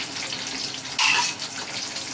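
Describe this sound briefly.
Paneer gravy simmering quietly in a pan over a steady low hum.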